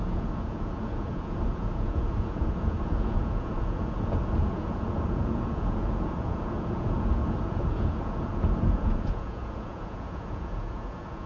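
Steady low rumble of road and tyre noise with the car's engine, heard from inside the cabin while cruising at about 30 mph. It gets a little quieter in the last two seconds.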